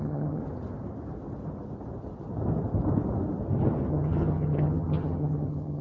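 Wind buffeting a phone's microphone in a snowfall: a loud, continuous rumbling noise that swells about halfway through.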